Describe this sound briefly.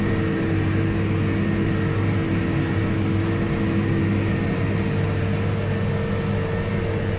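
Case Maxxum tractor's diesel engine running steadily under load while it pulls a 56-disc harrow, a constant low drone with a steady whine above it.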